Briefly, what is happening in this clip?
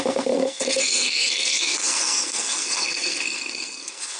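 Plunger-style coffee press being pushed down into a mug.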